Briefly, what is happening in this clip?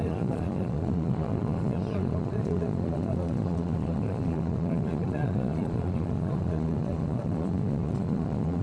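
Steady rumble of airliner cabin noise on final approach, the engines and the airflow over the extended flaps, with faint voices under it.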